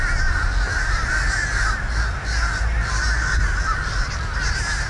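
Many birds calling at once, a continuous overlapping chatter of wavering, squeaky calls, over a steady low rumble. A single low thump comes about two-thirds of the way through.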